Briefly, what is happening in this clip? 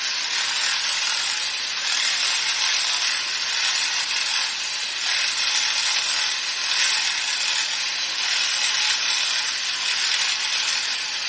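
Small electric gear motor and 3D-printed plastic gear train of a walking robot running steadily as its legs step along.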